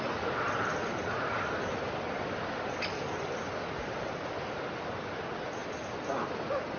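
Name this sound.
ambience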